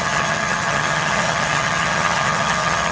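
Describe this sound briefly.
Single-cylinder Jiang Dong diesel engine running steadily under load, driving a rice huller through V-belts, with the whir of the huller milling grain.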